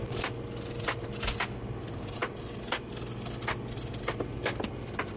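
Carver's knife slicing strips off a carrot on a plastic cutting board, the blade tapping the board in sharp clicks, irregular at first and coming faster near the end.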